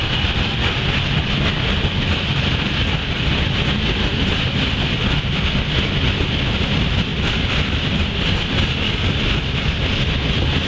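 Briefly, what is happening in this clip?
Long freight train of high-sided open wagons rolling past: a steady rumble and rush of wheels on rails.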